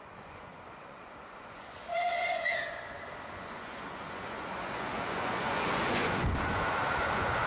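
Steam locomotive 35028 Clan Line, a Bulleid Merchant Navy class 4-6-2, approaching with its train and growing louder; it gives a short whistle about two seconds in. A brief loud rush comes about six and a half seconds in as it draws close.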